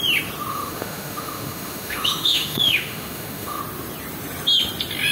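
Small birds calling faintly in the tree canopy: short high chirps that sweep downward, in three brief bouts about two seconds apart.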